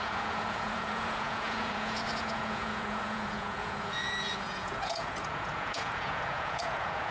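Level crossing barrier arms rising, with a steady hum from the drive that stops about halfway through. Three sharp clicks follow, just under a second apart.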